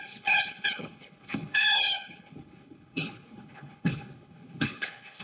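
A dachshund biting a squeaky rubber toy ball: a quick run of short squeaks, then one longer squeak about one and a half seconds in. A few soft thumps follow.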